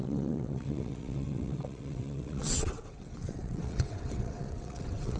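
Wind rumbling on the microphone, with a short hiss a little under two and a half seconds in and a sharp click about a second later.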